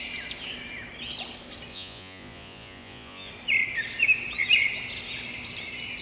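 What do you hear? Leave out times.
Small birds chirping and twittering steadily.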